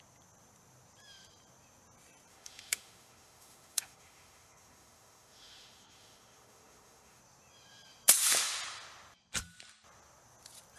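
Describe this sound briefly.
AirForce Texan SS .457 big bore air rifle with TX2 valve firing light 122-grain bullets.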